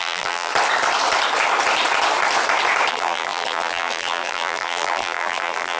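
Audience applauding a winner's announcement, breaking out suddenly and keeping up steadily.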